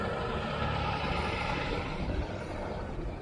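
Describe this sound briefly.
Road traffic.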